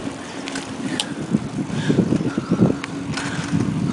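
Bicycle being ridden along a paved path: a steady low rattle of tyres and frame, with a sharp click about a second in and a knock near the end.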